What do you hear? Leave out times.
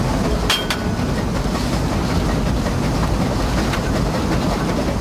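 Narrow-gauge steam locomotive working toward the listener, its exhaust growing steadily louder.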